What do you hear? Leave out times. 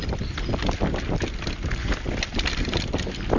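Mountain bike riding fast down a rough dirt forest trail: wind buffeting the microphone over a steady low rumble of tyres on dirt, with frequent rattles and knocks as the bike bounces over bumps.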